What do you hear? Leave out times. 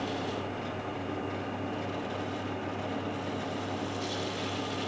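Skew chisel cutting a spinning wooden spindle on a wood lathe: a steady scraping hiss of wood being shaved, over the constant hum of the lathe running.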